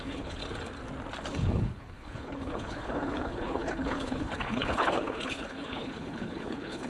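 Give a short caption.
Mountain bike riding over a dirt trail: tyres rolling on dirt and gravel with wind noise on the microphone, and the bike rattling over bumps.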